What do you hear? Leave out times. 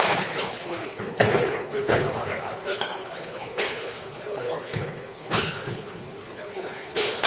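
Bats hitting baseballs during batting-cage practice.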